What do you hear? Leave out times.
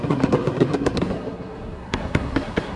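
Continuous barrage of firecrackers and rocket fireworks: loud, rapid, overlapping bangs and crackling that never lets up.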